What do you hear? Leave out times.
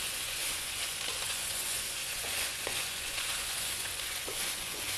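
Fried rice with potatoes and green bell pepper sizzling in an oiled wok as a wooden spatula stirs and turns it: a steady high hiss with faint ticks of the spatula in the pan.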